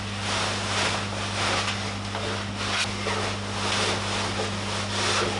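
Soft fabric rustling of a scarf being wrapped and adjusted around the neck over a coat, with a single faint click about two and a half seconds in. A low steady hum runs underneath.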